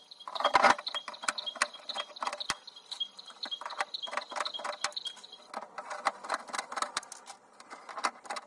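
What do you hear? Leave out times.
Workshop hand-tool work on a case: a dense run of small mechanical clicks and taps.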